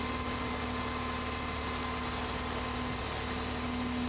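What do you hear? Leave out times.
Flatbed tow truck's engine idling steadily, a constant low hum whose pitch steps up and down a few times.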